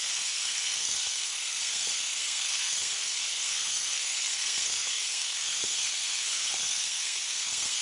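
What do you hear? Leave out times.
Vertical machining center shaping a tapered keyway.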